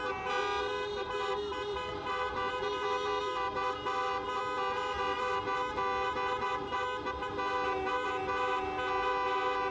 Tun. Rogier, Bruxelles, Belgique - European demonstration of Taxi drivers against Uber